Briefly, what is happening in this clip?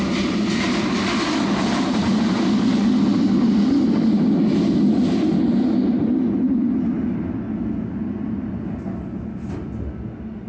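Ride noise of a SEPTA subway-surface trolley, a Kawasaki light rail car, heard from inside the car in the tunnel: a steady rumble of wheels and running gear.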